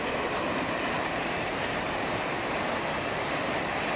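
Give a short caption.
CrossCountry Class 170 Turbostar diesel multiple unit pulling in alongside the platform, its underfloor diesel engines running with a steady low hum and two short hisses.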